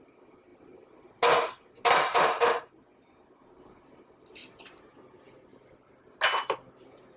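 Wooden spatula scraping and pushing a pat of butter across a nonstick pan: three quick strokes about a second in, then two more near the end, each a short, loud scrape.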